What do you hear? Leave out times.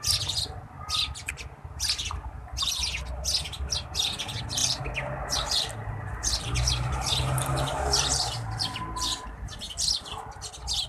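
Small birds chirping in quick, irregular bursts in the background.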